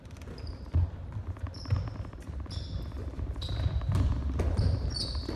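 A basketball thudding on a hardwood gym floor, with short high-pitched sneaker squeaks as players run and cut, coming thicker in the second half.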